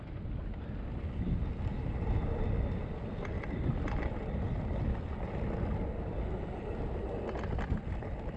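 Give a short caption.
Wind rushing over the microphone of a moving mountain bike, with tyre noise on dirt and scattered knocks and rattles from the bike over bumps.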